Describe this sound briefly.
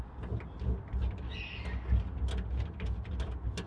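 Hand-operated RZX long-handled rivet nut tool being worked to set a rivet nut in a sheet-metal floor pan: a run of small clicks and handling knocks.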